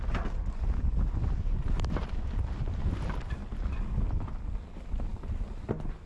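Wind buffeting a GoPro microphone on a moving mountain bike, over a steady low rumble of riding on the trail, with a few sharp knocks from the bike.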